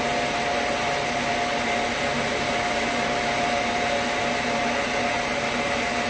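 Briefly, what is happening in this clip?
Band sawmill running steadily with its blade spinning free, not yet cutting, a constant machine hum with a few steady tones in it.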